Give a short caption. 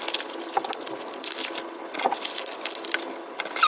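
Plastic zipper pouch crinkling and sticker letters being peeled and rubbed on by hand, with scattered small clicks and crackles.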